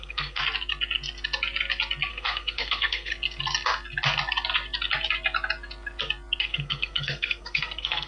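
Typing on a computer keyboard: a fast, uneven run of keystrokes with short pauses, as a program is typed into a text editor.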